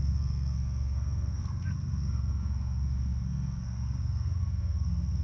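Steady high-pitched trill of an insect chorus, over a continuous low rumble.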